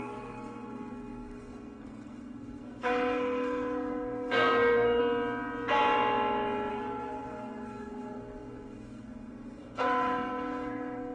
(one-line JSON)
{"title": "Troyes, France - Cathedral bells", "date": "2017-08-03 09:00:00", "description": "The cathedral bells ringing nine. These bells are heavy and old, but it's only an heap of terrible cauldrons. Linkage are completely dead, it's urgent to make works inside the bell tower. A sad bell ringing, this could be better.", "latitude": "48.30", "longitude": "4.08", "altitude": "110", "timezone": "Europe/Paris"}